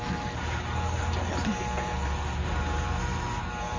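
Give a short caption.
Corded electric hair clippers buzzing steadily as they cut hair close to the head. Three brief sharp clicks sound during the cutting.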